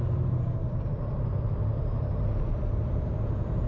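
Peterbilt semi truck's diesel engine running steadily as the truck drives along, heard from inside the cab. A thin high whine drops in pitch about a second in and slowly climbs back.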